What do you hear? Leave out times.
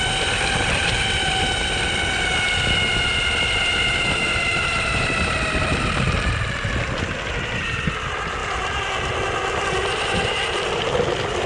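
Onsra Black Carve electric skateboard's belt-drive motors whining under a steady low rumble of the ride.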